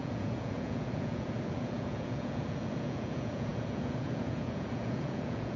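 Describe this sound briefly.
Steady city hum heard from high above the street: a continuous rumble of distant traffic with a low, even hum running through it.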